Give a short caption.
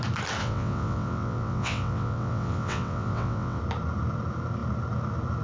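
Crinkly plastic wrapper of a family-size Oreo Thins cookie package being handled.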